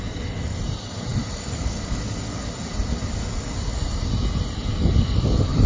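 Handheld brazing torch burning steadily, a hiss over a low rumble, its flame heating an aluminum microchannel coil tube before the brazing rod goes on.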